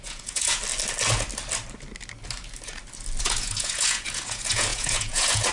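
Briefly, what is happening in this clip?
Upper Deck hockey trading cards being slid and flipped through by hand, with crinkling and tearing of foil pack wrappers, in faint irregular bursts.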